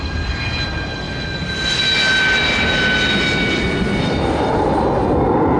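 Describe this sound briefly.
A Sukhoi Su-57 fighter's twin jet engines running on the runway.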